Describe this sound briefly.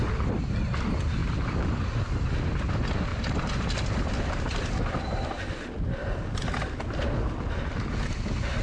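Wind rushing over the microphone of a camera carried on a moving mountain bike, a steady loud rumble.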